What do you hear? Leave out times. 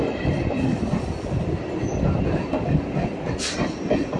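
Hyderabad MMTS electric local trains running side by side, heard from an open coach doorway.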